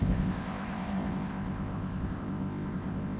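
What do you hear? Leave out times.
A steady engine hum, one unchanging drone, with wind rumbling on the microphone.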